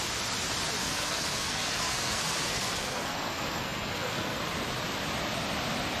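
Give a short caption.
Rushing water of a waterfall cascading over rock, a steady roar.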